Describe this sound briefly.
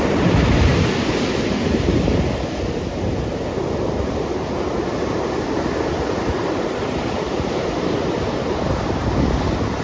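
Ocean surf breaking and washing up a sandy beach.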